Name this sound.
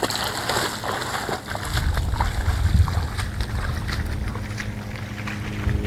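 rain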